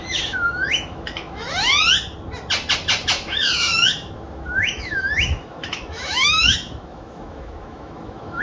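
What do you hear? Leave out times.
Pet green parrot calling from its cage: about a dozen squawks and whistles that swoop down and up in pitch.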